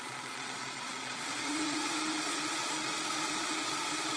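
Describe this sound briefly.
Countertop blender crushing ice and fruit for a smoothie.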